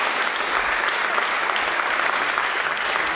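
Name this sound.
applause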